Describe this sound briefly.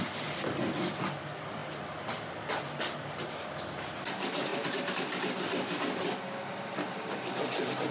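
A cloth in a rubber-gloved hand scrubbing a leather sofa with cream cleaner: continuous back-and-forth rubbing strokes, uneven in loudness.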